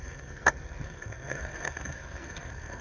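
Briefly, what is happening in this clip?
Mobility scooter driving over rough, overgrown ground: a steady high whine from its electric drive over a low rumble, with scattered knocks and rattles as it jolts along.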